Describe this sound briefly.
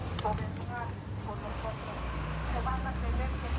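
A woman's voice amplified through a handheld megaphone, addressing a crowd in Spanish, over a steady low rumble.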